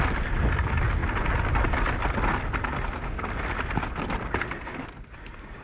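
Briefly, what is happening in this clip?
Mountain bike rolling fast down a dirt trail: knobby tyres crunching and crackling over loose dirt and stones, with the bike rattling and wind rumbling over the microphone.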